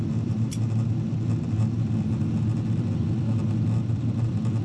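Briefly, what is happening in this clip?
Airliner cabin noise.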